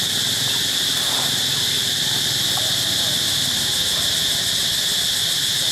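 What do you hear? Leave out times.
Steady, high-pitched drone of insects, unchanging throughout.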